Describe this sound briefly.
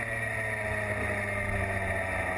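Racing kart engine heard from on board, its pitch climbing and dropping several times as the kart accelerates and lifts around the circuit, over a steady high whine.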